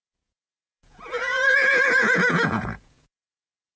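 A horse whinnying once: a single quavering call about two seconds long, starting about a second in.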